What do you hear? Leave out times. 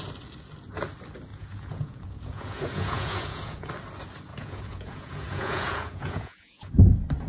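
Foam-laden body sponge squeezed and kneaded by hand in a basin of soapy water.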